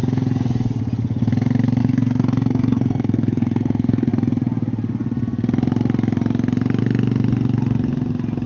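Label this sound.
ATV engine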